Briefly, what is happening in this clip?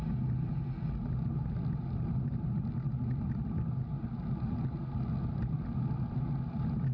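Steady drone of a moving motor vehicle's engine, a constant low hum with an even rushing hiss over it.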